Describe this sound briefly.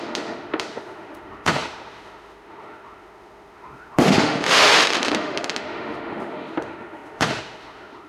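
2-inch, 8-shot Roman candle firing shot after shot: each a sharp launch thump.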